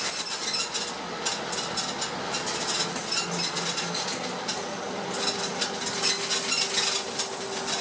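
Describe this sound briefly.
Cabin noise of a Heuliez GX 417 articulated city bus on the move: the drivetrain runs steadily.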